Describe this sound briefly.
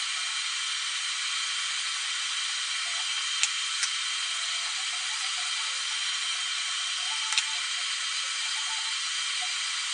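Steady scratchy hiss of a steel hand-plane part being lapped flat on sandpaper, with a few sharp clicks.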